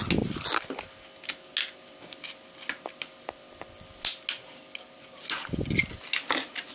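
Small clicks and scrapes of plastic and metal as a small button circuit board and its flex cable are pried out of a Blackview BV6000 rugged phone's frame with a utility-knife blade and fingers. One sharp click about three-quarters of the way through is the loudest, with a couple of short low bumps from handling the frame.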